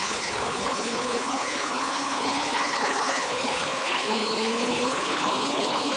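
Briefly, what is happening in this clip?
Several two-stroke petrol engines of 1:5-scale RC race cars running together, their pitch rising and falling as they rev up and back off.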